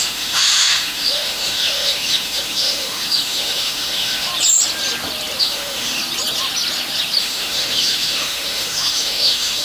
birds singing in my garden in february. I had to edit(cut out) the sound a bit to get rid of some car noises in the background. And I used a bit highpass filtering to get rid of unwanted noises.
ambient, singing, birds, ambiance, spring, bird, germany, garden, field-recording, nature